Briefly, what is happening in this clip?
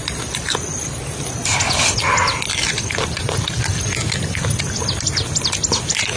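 Close-up crunching and chewing of a small, firm green fruit.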